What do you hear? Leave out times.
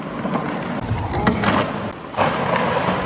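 A drift trike rolling and sliding sideways across a concrete floor: a steady rumbling skid from its rear wheels.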